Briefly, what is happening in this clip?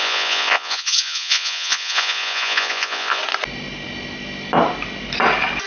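Vegetables and saltfish sizzling in a stainless steel frying pan, with the clicks and scrapes of a fork stirring against the pan.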